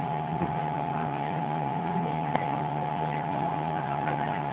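Aquarium pump running: a steady low hum with a steadier higher whine above it, over a faint hiss of rising air bubbles.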